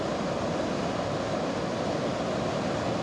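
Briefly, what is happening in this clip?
Wide waterfall pouring over a rock ledge into a river: a steady rush of falling water.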